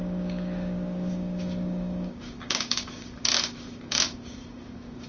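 A steady low hum for the first couple of seconds, then a few sharp hard-plastic clicks and rattles as a new Milwaukee M18 Fuel cordless drill is handled.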